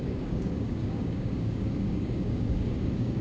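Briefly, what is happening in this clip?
Cabin noise of an Airbus A321 taxiing onto the runway: a steady low rumble.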